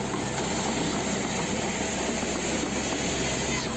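Excavator's diesel engine running steadily with a low hum, under a dense, even rushing noise.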